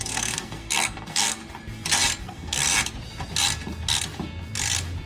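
Hand socket ratchet clicking in repeated short strokes, about one and a half a second, as a mounting-bracket bolt is run in by hand.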